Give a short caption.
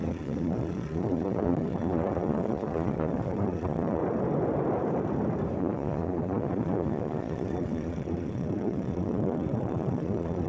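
Steady rush of wind and road noise with a motorcycle engine running underneath, heard while riding along.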